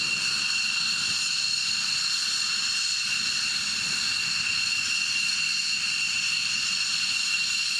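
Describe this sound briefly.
F-15 fighter jet engines running on the taxiway: a steady, high-pitched turbine whine with several held tones over a hiss.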